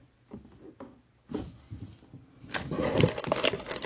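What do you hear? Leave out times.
Plastic LEGO parts bags full of loose bricks rustling and crinkling as they are handled.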